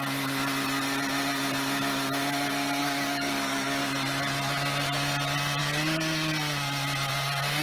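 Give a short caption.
Stihl 880 two-stroke chainsaw running at full throttle under load, ripping along an oak log in a chainsaw mill.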